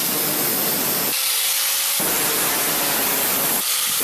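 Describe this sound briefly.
Hand-held angle grinder running loud, its disc grinding a hardened tool-steel cutting blade to a sharp tip.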